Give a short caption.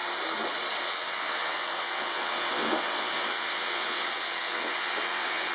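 LMS Stanier Black Five 4-6-0 steam locomotive No. 45428 hissing loudly and steadily as steam escapes around its cylinders while it gets the train moving.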